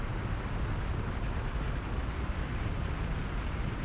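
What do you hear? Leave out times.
Wind rushing over a camera mounted on the outside of an electric Tesla Model S at highway speed, with tyre and road noise.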